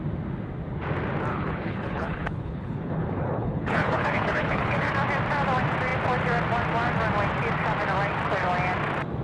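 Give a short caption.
Air traffic control radio voices, muffled and unintelligible, over a steady low hum.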